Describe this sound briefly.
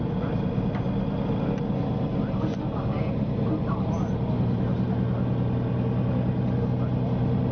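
A motor vehicle's engine running steadily amid city traffic, with indistinct voices in the background.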